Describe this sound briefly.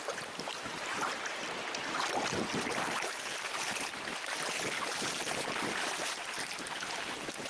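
Shallow seawater sloshing and swishing around a person's legs as he wades toward shore, in irregular surges, against a steady background of wind and small waves.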